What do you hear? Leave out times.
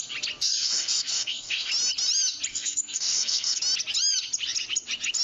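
Bird-lure recording of small songbirds: a loud, nonstop chatter of high-pitched rapid chirps and trills from many small birds, played to draw small birds in.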